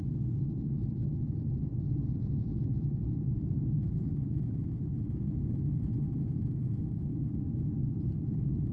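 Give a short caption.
Cabin noise inside a Boeing 777-300ER climbing after takeoff: a loud, steady, deep rumble from its GE90-115B engines and the airflow.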